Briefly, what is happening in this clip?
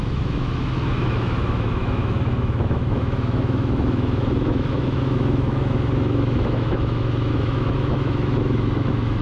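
Motorcycle engine running at low road speed, heard from the rider's seat: a steady low drone that wavers a little as the throttle changes.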